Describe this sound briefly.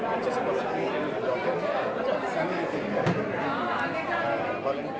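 Chatter of many guests talking at once in a large hall, the overlapping voices indistinct.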